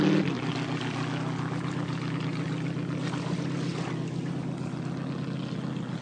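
Jet boat engine running at speed out on the water: a steady drone with an even hum, louder for about the first half-second and then holding level.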